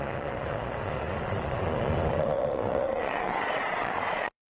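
CC 72000 diesel-electric locomotive passing close at speed hauling X 4750 railcars: a loud low engine rumble that gives way to the rolling noise of the cars. The sound cuts off suddenly near the end.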